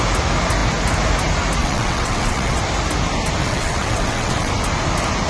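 Floodwater rushing through a street: a loud, steady rushing noise with a heavy low rumble.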